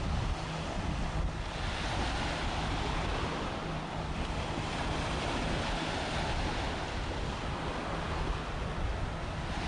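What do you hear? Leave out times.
Small ocean waves breaking and washing up a sandy beach.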